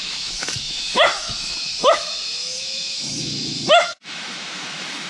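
A dog barking: four short single barks at uneven intervals over a steady background hiss, the last about four seconds in, after which the sound cuts off abruptly.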